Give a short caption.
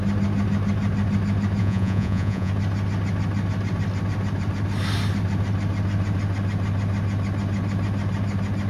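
Samsung front-loading washing machine running the prewash spin with an unbalanced load.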